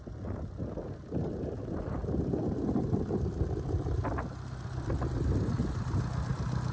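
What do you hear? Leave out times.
1940 Ford 9N tractor's four-cylinder flathead gasoline engine running.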